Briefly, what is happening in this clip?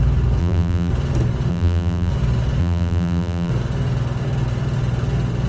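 A machine running with a steady low hum, unchanging throughout.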